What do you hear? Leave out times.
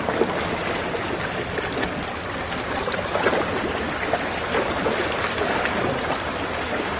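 Small ocean waves washing and lapping at the shoreline: a steady wash of water broken by many small, irregular splashes.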